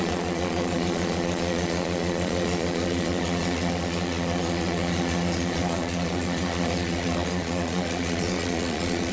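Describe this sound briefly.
A 45-cubic-inch flathead V-twin motorcycle engine running steadily on its first fire after being built up.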